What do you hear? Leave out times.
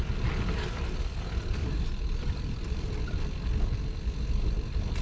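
Bicycle with knobby tyres riding a dirt forest trail.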